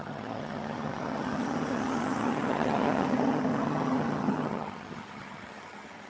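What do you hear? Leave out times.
A motor vehicle passing by.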